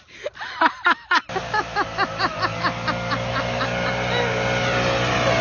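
A person laughing in short, repeated bursts. About one and a half seconds in, a gas-powered backpack leaf blower takes over, its small engine running steadily with a slight rise in pitch, while the laughing bursts carry on briefly over it.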